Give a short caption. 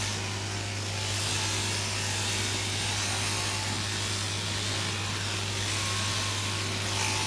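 Mechanical sheep-shearing handpieces running steadily, their cutters buzzing through fleece over a constant low hum from the shearing plant.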